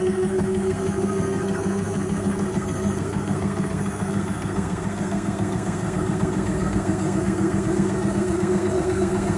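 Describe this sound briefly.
AEG Öko Lavamat 6955 Sensorlogic front-loading washing machine spinning up after draining.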